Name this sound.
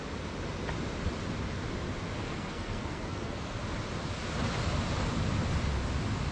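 ocean surf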